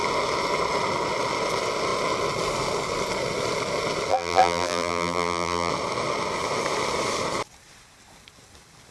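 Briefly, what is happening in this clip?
A metal spoon scraping and clinking against a metal camping pot.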